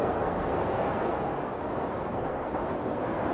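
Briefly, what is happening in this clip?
Wind blowing hard across the open mountainside and buffeting the microphone: a steady rushing noise that swells and eases slightly.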